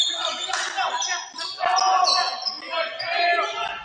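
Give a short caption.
Basketball dribbled on a hardwood gym floor, with sneakers squeaking and players and coaches shouting calls throughout.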